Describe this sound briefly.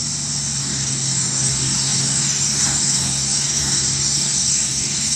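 Toyota Landcruiser 80 Series 4.2-litre turbo-diesel engine running at low revs as the truck crawls over a rutted dirt track, its note drifting up and down with the throttle.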